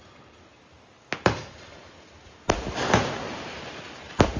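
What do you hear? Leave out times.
Firecrackers and aerial fireworks going off: about a dozen sharp bangs at uneven intervals, some in quick pairs, each trailing off in a long echo.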